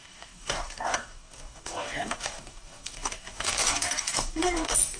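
Sharp metal clicks and clatter from the parts of a hand-cranked clay extruder being fitted together and handled on a stainless steel bench. The loudest clicks come about three and a half and four and a half seconds in.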